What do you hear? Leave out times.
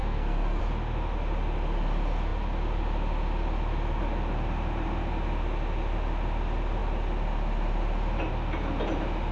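John Deere 4640 tractor's six-cylinder diesel engine idling steadily, with a few sharp metallic clicks as the planter's hydraulic hose couplers are handled.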